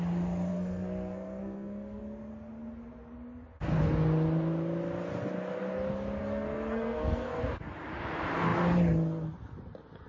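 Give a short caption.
BMW M240i's B58 turbocharged 3.0-litre straight-six exhaust, with both resonators removed, accelerating past, its note rising steadily as the revs climb.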